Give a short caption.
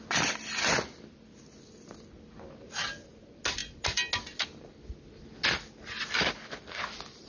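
Spade scraping into earth and tossing soil and gravel, in irregular strokes.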